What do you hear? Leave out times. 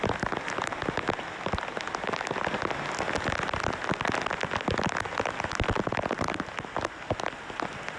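Heavy rain falling among tree leaves.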